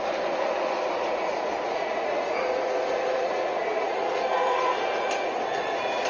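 O-scale model train running on its track loop: a steady rolling rumble of wheels and motor as the diesel locomotive comes round toward the camera. Short chiming tones at different pitches sound over it now and then.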